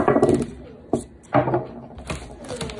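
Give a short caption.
Kitchen knife sawing through a ripe jackfruit's thick, spiky rind and fibrous flesh: a dense run of small clicks and scrapes.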